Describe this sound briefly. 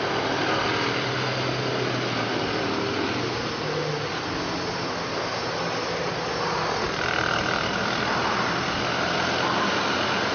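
Steady hum of running engines.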